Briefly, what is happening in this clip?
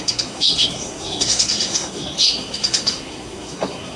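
A great tit hammering open a seed held under its feet.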